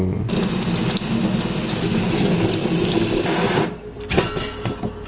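Water running from a kitchen tap: a steady rush for about three seconds, then quieter with a few clicks, and it cuts off just before the end.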